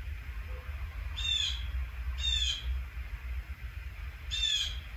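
A bird calling faintly: three short calls, a second or two apart, over a low steady hum.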